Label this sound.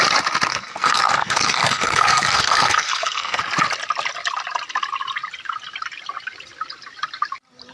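splashing water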